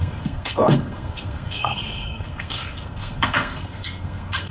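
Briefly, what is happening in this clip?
Close-up eating sounds of two people chewing and gnawing pork ribs by hand: a string of short wet smacks and clicks.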